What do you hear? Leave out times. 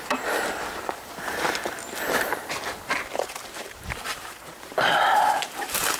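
A man breathing hard with effort while rolling and dragging heavy logs by hand with a pulp hook, with footsteps and short knocks and scrapes of the logs on the ground.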